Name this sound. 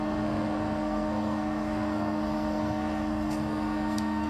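tractor engine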